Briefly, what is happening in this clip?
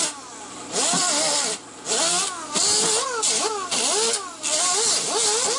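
Small air-powered grinder with an abrasive disc grinding down welds on a steel car body panel, with a high hiss and a motor whine that wavers up and down as the disc bears on the metal.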